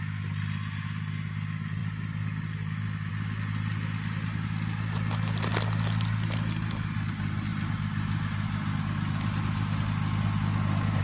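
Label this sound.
tractor engine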